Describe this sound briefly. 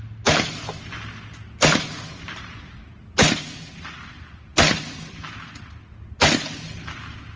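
LWRCI Individual Carbine Enhanced in 5.56 with a 14.7-inch barrel, fired through a SilencerCo Saker 556 suppressor with its gas system set to suppressed.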